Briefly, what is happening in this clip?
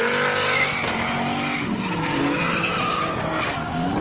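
Two cars drifting in tandem: their engines rev hard and rise and fall again and again under the throttle, over the screech of sliding tyres.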